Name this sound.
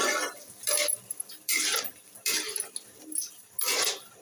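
spatula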